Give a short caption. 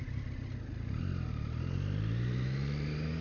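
A 2014 Triumph Street Triple R's 675 cc inline-three idling.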